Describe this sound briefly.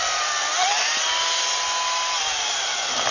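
Parkside PKSA 40-Li A1 dual-battery cordless chainsaw cutting through an old stump, its motor whine dropping in pitch as the chain bites into the wood and rising again when it runs free.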